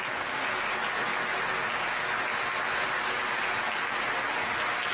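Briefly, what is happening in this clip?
Concert audience applauding steadily after a performance.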